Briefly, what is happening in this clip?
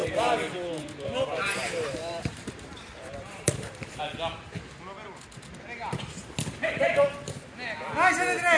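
Players' voices calling out on a five-a-side pitch, mixed with the occasional dull thud of a football being kicked.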